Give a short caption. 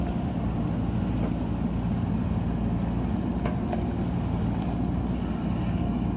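JCB 3DX backhoe loader's diesel engine running steadily under working load while the backhoe digs, with occasional short metallic clanks from the arm and bucket.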